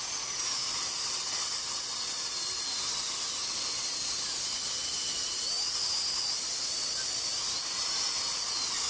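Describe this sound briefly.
Dental handpiece whining high and faint, its pitch rising and falling, over a steady hiss while it prepares a root resorption defect.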